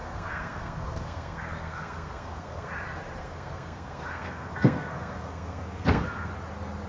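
Burrowing owls giving short, raspy calls, about one a second, over a low steady hum. Two sharp knocks a little over a second apart, past the middle, are the loudest sounds.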